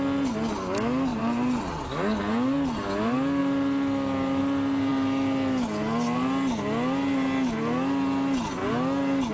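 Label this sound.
snowmobile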